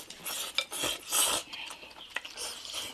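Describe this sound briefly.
Noodles and soup being slurped in big mouthfuls, with chewing between.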